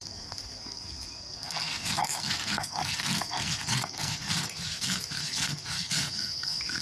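Mustard seeds and dried red chillies being ground to a wet paste on a flat stone slab with a stone roller (shil-nora): gritty stone-on-stone rubbing in repeated strokes, about two a second, starting about one and a half seconds in. Insects buzz steadily behind it.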